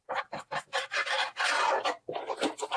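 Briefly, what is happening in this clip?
A metal spoon stirring thick corn batter in an aluminium pot, scraping against the pot and slopping through the batter in quick strokes.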